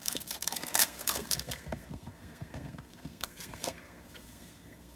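Foil wrapper crinkling as it is peeled off a chocolate surprise egg. It dies down after about two seconds to a few faint clicks.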